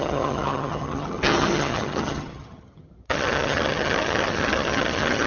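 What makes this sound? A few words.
engine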